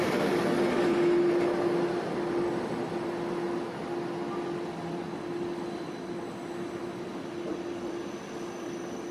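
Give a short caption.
An ÖBB electric locomotive hauling Nightjet coaches runs past along the platform.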